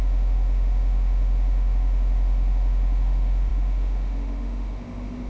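Ford EcoSport diesel engine idling with the AC running, heard inside the cabin: a steady low hum with the air-conditioning blowing through the dash vents. The hum drops in level about four and a half seconds in.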